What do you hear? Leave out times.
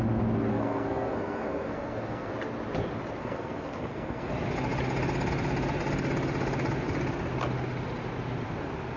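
Street traffic and idling vehicle engines: a continuous rumble of road noise.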